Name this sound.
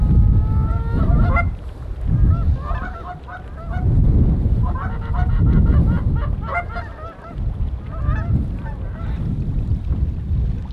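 goose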